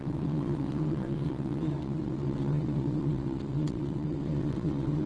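Steady cabin noise inside a Boeing 757-200 in flight: a low, even roar of the engines and the airflow past the fuselage, with one faint click about four seconds in.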